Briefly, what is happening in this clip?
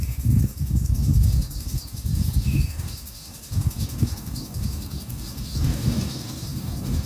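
Outdoor ambience: irregular low buffeting on the microphone, a few faint bird chirps, and a steady high insect trill.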